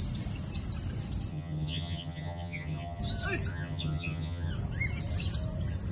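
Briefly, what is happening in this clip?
Wetland ambience: insects drone steadily at a high pitch, with scattered bird chirps over a low steady rumble.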